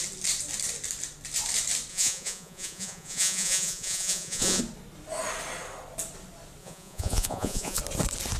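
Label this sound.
rubik's cube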